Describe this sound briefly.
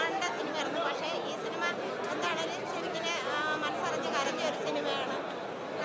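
Crowd chatter: many people talking at once in a packed crowd, overlapping voices with no single voice standing out, at a steady level throughout.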